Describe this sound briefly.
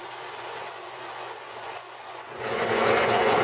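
Vertical bandsaw cutting sheet steel.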